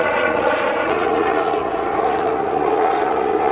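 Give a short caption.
Helicopter flying overhead.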